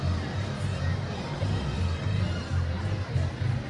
Zoom H2 recorder with SP-TFB-2 binaural microphones.
The Hague, Netherlands, 7 July 2011